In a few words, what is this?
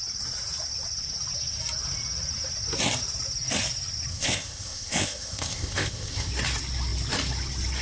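hoe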